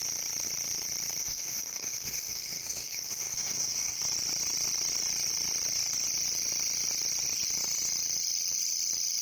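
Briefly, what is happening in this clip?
Katydid (long-horned grasshopper) stridulating: a loud, continuous high-pitched buzz that holds steady with only slight swells.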